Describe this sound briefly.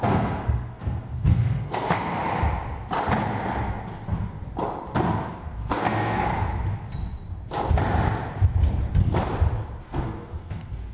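A squash rally.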